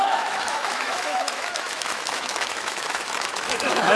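Studio audience applauding steadily, with a man's voice faint beneath it near the start.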